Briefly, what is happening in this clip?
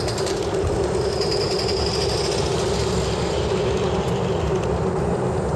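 Large-scale model of a Bavarian S 2/6 steam locomotive running on its track, its wheels rumbling and clattering over the rails.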